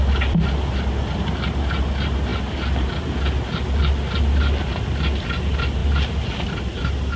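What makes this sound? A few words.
hive frame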